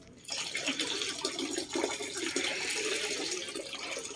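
A bottle of syrup poured in a thin stream into a plastic bucket of mixed liquid, splashing steadily. The pouring starts about half a second in.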